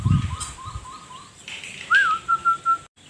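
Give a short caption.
Zebra dove (perkutut) singing.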